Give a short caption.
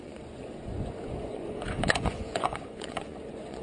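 Wind rumbling on an action camera's microphone.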